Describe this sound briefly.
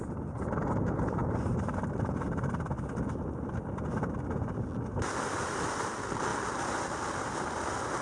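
Strong wind.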